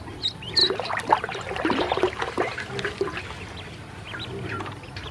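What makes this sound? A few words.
duckling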